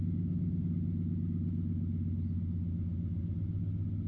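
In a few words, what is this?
truck engine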